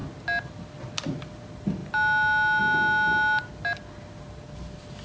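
Nokia 918 analog cell phone keypad: key clicks and two short beeps, with a steady two-note touch-tone held for about a second and a half in the middle, as an emergency call is tried without service.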